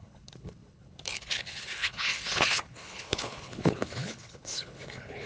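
Paper pages of an art book being turned and handled: a rustle of paper starting about one and a half seconds in, then a few shorter rustles and light taps.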